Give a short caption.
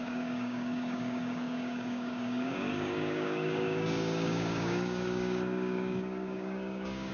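A small boat's motor running steadily under way.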